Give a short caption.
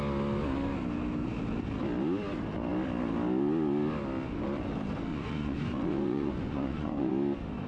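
Yamaha YZ250 two-stroke dirt bike engine being ridden hard, its pitch climbing and dropping over and over as the rider works the throttle and gears.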